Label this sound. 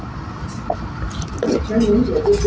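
voice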